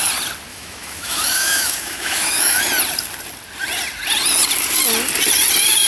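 Traxxas Slash RC truck's electric motor whining in several throttle bursts, the pitch rising and falling with each one, loudest near the end as the truck passes close.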